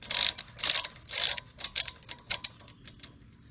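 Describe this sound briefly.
Hand socket ratchet clicking as it backs out the long bolts holding a lawn mower's air filter box.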